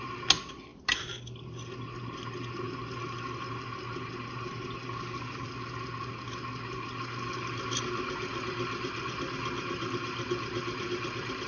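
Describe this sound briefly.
Watch-cleaning machine running, its small motor humming steadily while the basket of watch parts spins in the cleaning solution with a light liquid swish.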